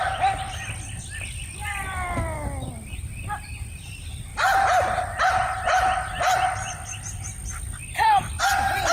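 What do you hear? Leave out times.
A German Shepherd-type dog barking repeatedly as it runs an agility course, in three bouts of quick barks.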